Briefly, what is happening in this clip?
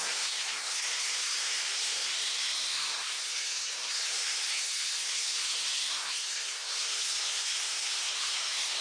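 Adam's Polishes Air Cannon car dryer blowing a steady, loud rush of air through its straight nozzle onto a wet car grille, with a faint steady hum beneath the hiss.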